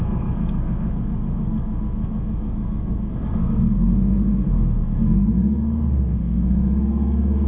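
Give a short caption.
Subaru engine of a VW Beetle drag car heard from inside the cabin.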